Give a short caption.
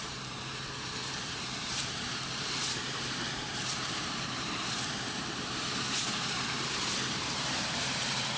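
Case IH 2166 combine harvesting corn: a steady engine drone under a broad threshing and cutting noise, growing slowly louder as the machine approaches.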